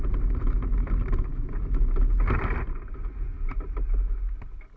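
Onboard sound of a gravity soapbox cart rolling down tarmac: a low rumble with wind buffeting the microphone and scattered knocks and rattles from the cart, fading out near the end.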